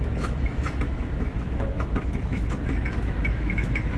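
Outdoor traffic ambience with a steady low rumble, overlaid by light, irregular ticks and clicks.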